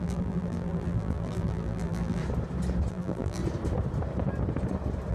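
Safari tour truck driving over a rough dirt track: a steady low engine and road rumble with scattered clicks and rattles from the jostling vehicle, and some wind on the microphone.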